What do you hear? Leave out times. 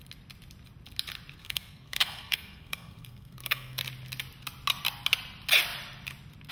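Clear plastic sheeting crinkling and crackling in irregular sharp snaps as it is handled and wrapped around a wide paintbrush.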